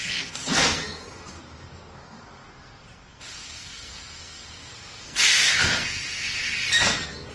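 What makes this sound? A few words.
steam press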